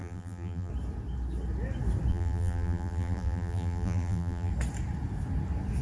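Low outdoor background rumble, swelling from about two seconds in, with one faint tick near five seconds.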